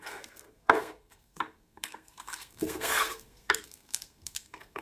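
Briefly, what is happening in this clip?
Kitchen knife sawing through raw pork neck on a wooden cutting board: irregular rasping strokes, with the blade now and then knocking on the board. The sharpest knock.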